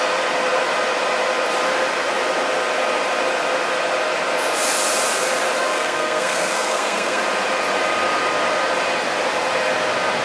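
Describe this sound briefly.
Light rail trains in an underground station.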